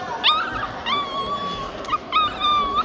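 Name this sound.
dog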